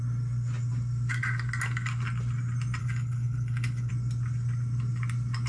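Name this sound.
metal parts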